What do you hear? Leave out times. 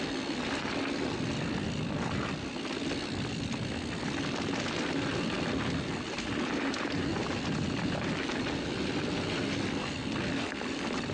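Mountain bike riding fast on dry dirt singletrack: a steady rush of knobby tyres on dirt and dry leaves, with scattered clicks and rattles from the bike over bumps.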